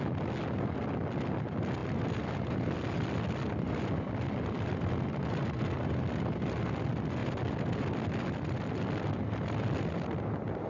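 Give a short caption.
Bajaj motorcycle riding at around 70 km/h, its engine humming steadily under loud wind buffeting on the microphone.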